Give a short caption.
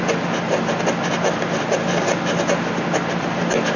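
Hobby knife blade pushed straight down into balsa-sheeted foam again and again to make a depth cut.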